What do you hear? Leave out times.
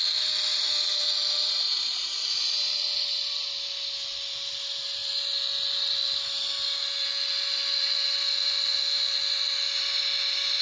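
N-scale model Krokodil electric locomotive running with its train.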